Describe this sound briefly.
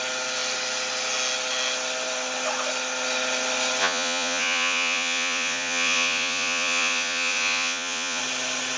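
Electric power tool running steadily as it works wood, its motor giving a constant hum under the rough noise of the cut.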